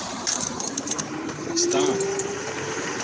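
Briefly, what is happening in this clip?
Wind and road noise from riding an electric scooter, with scattered bumps and knocks.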